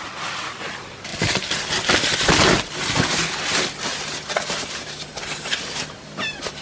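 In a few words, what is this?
kitten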